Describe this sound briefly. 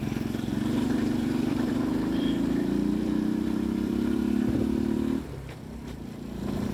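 Ray 50 Turbo motorbike's small 50 cc engine under way.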